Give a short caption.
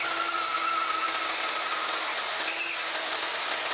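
Portable band saw cutting through steel, running steadily with the blade grinding through the metal, stopping briefly several times before starting again.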